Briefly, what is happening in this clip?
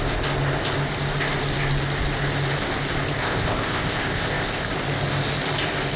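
Hot oil sizzling and crackling steadily around flour-coated Indian mackerel pieces shallow-frying in a pan, with a low steady hum underneath.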